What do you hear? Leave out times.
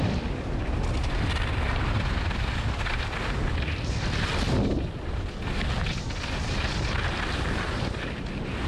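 Wind buffeting the microphone over skis scraping and hissing on packed groomed snow during a fast downhill run.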